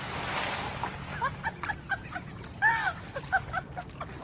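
Splash of a swimmer plunging into the lake, the spray hissing and settling over the first second or so, followed by a run of short chirping calls.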